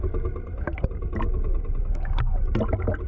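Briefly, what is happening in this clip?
A small fishing boat's engine drones steadily with a low rumble.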